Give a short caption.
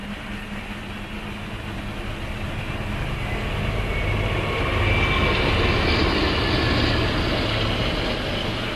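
Freight train of tank cars rolling past, heard from inside a parked car.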